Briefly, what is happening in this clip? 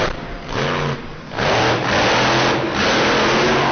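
Monster truck engine revving hard in repeated bursts, its pitch climbing and falling with the throttle, very loud, with short lifts off the throttle between bursts.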